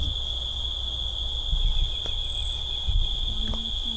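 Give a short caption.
Crickets trilling in one steady, unbroken high-pitched chorus, over uneven low rumbles and knocks on the microphone.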